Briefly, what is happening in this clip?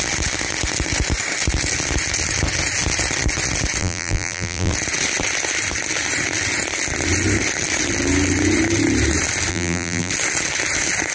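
Gasless flux-cored MIG welding arc from a Boxer Migflex 160 BV welder, crackling steadily as a bead is laid.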